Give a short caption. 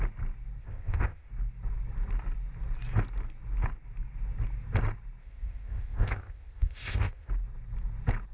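Small outboard-powered boat running fast across wind-blown chop: a steady low motor and hull drone, with the hull slamming on the waves in irregular hard knocks and splashes.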